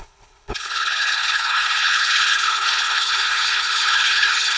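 A gemstone pressed onto the spinning diamond disc of an Ameritool 8-inch lapidary grinder, grinding with a harsh, steady hiss that starts suddenly about a second in. A faint steady hum runs under it.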